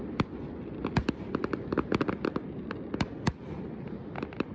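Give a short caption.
Aerial fireworks going off: a continual run of sharp bangs and crackles over a low rumble, with several spells of dense crackling.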